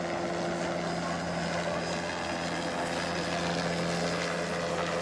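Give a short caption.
Sightseeing-type helicopter flying overhead: a steady drone of engine and rotor with an even hum that holds level throughout.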